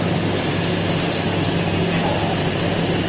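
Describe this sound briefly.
A steady low machine hum with an even hiss over it, unchanging throughout.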